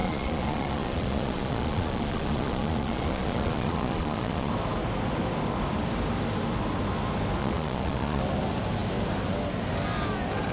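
Many small two-stroke moped engines running together at close range, idling and being blipped, with faint revs rising and falling over a steady din.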